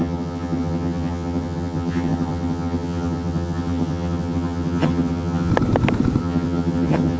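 Small motorcycle engine running at a steady speed while riding along.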